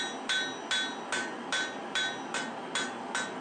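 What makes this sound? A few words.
hammer on anvil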